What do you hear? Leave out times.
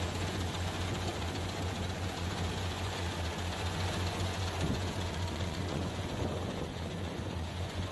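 Kubota R1-551 combine harvester's diesel engine running steadily under load while the machine cuts rice, a continuous low drone with a fast even throb.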